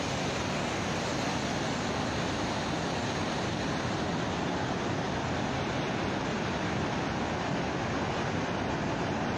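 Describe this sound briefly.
Floodwater pouring through a dam's open spillway gates and churning below: a loud, steady rushing of water.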